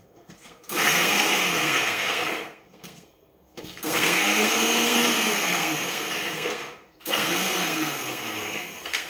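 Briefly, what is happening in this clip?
Electric mixer grinder run in short pulses.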